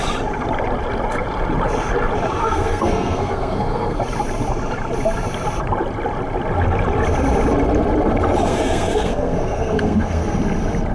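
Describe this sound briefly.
Underwater scuba-dive sound.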